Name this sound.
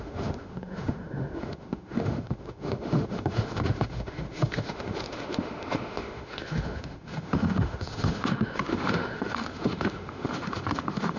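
wiring handling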